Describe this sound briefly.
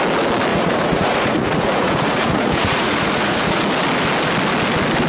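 Loud, steady wind noise buffeting a phone's microphone as the phone rides exposed on the outside of a moving car.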